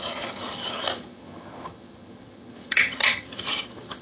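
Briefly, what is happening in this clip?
Paper tear strip on a cardboard box being pulled away in two long rips, each ending in a sharp snap.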